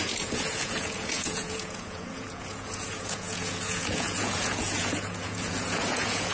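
Plastic bubble wrap being pulled and handled, rustling with scattered sharp crackles.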